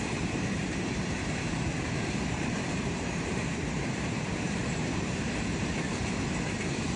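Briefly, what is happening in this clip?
A long string of Florida East Coast Railway freight cars, mostly open-top hoppers, rolling past close by: a steady, loud noise of steel wheels on the rails, with some clickety-clack.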